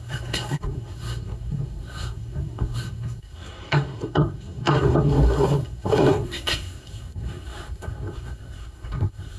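Hand-tool and handling noise of fitting a plastic mirror-extension bracket: small clicks and rubbing of bolts and an Allen wrench against the bracket and mirror arm, with a few louder knocks and scrapes in the middle. A faint low hum runs underneath.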